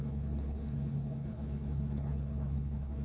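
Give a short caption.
Cabin drone of a Dash 8 turboprop airliner on final approach, heard from a window seat beside the engine.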